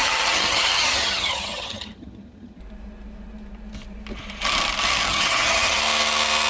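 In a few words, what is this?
hammer drill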